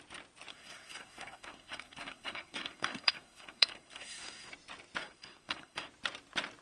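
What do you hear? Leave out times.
A stone pestle pounding in a black stone mortar.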